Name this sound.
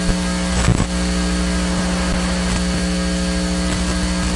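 mains hum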